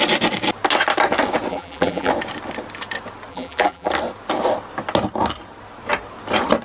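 Metal fittings and braided hoses of a pull-out faucet scraping and clinking against the edge of a drilled hole in a countertop as they are fed through, followed by the faucet's chrome base slid down over them. A dense run of scraping and rattling for about the first two seconds, then a few separate sharp clicks.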